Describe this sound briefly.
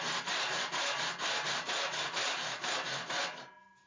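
Small free-ended hacksaw cutting through the thin tabs that hold a panel in a laser-cut aluminium dome: rapid, light back-and-forth strokes, very noisy.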